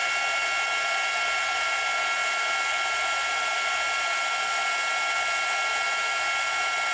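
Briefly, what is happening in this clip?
Small heat gun running steadily, blowing hot air with a whining fan motor over a steady rush of air. It heats silver-plated rhinestone settings to melt low-temperature solder.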